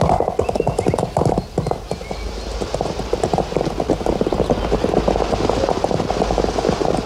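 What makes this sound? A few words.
horse hooves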